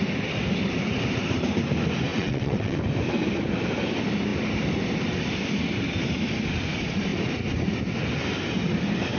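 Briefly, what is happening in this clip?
Electric-hauled container freight train passing close by at speed: steady loud noise of its wheels running on the rails and the wagons going by, with a few clicks from the wheels.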